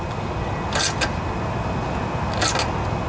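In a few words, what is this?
ratchet wrench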